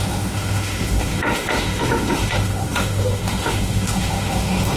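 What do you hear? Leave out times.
Chicken burger patties sizzling in oil on a nonstick grill pan: a steady hiss broken by scattered sharp crackles and clicks, while a spatula turns the patties.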